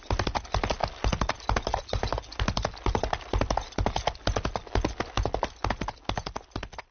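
Hooves of a running animal, rapid clattering hoofbeats in a galloping rhythm on hard ground. They stop abruptly near the end.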